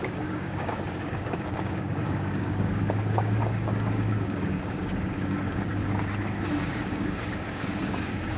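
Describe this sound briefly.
Vehicle engine running and road noise heard from inside a slowly moving car, a steady low hum with small clicks and rattles.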